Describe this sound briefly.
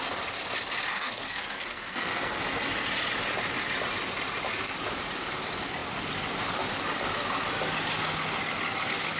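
Loaded coal hopper wagons of a freight train rolling past at close range: a steady rolling noise of steel wheels on rail.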